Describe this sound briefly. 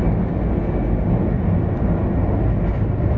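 Sealdah Duronto Express passenger coach running at speed, heard from inside: the steady running noise of wheels on rails.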